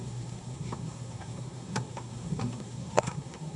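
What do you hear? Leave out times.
Diesel SUV crawling over a rocky dirt track, heard from inside the cabin: a steady low engine and road rumble with scattered sharp knocks and clicks from stones and the jolting body.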